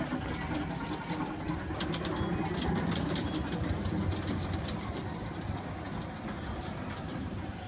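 Tractor-shaped amusement-ride car rolling along its guide rail: a low rumble with a run of light clicks, fading as the car moves away.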